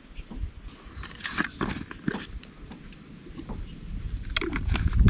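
Handling noise from a plastic Nalgene water bottle being got out and opened: scattered clicks and rustles, then a low rumble that builds to a loud thump just before the end.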